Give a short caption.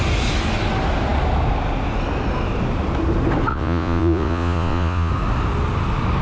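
Steady wind and road noise while riding a Segway GT2 electric scooter: a dense low rumble.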